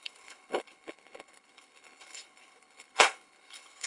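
Vinyl LP sleeves being handled: faint rustles and light taps, then a single sharp slap about three seconds in, typical of a cardboard record jacket being set down hard on a stack.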